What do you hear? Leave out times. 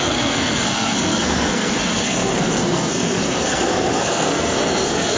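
Boeing 777-300 twin-jet airliner on final approach, its engines at approach power: a loud, steady rush of jet noise with a faint whine on top.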